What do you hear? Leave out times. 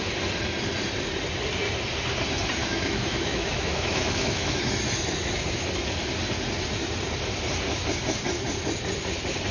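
Trash train's flat cars, loaded with open-top waste containers, rolling steadily past at trackside: a continuous rumble and rattle of steel wheels on the rails.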